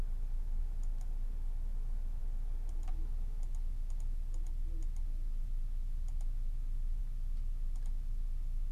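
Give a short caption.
Computer mouse clicking at scattered moments, some clicks in quick pairs or threes, over a steady low hum.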